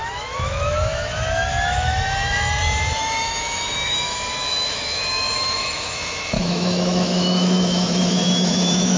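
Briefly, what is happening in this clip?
DJI Mavic Air 2 quadcopter's propellers whining and buzzing.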